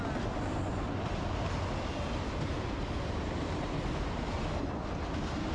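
Freight train's autorack cars rolling past close by: a steady rumble and clatter of steel wheels on the rails.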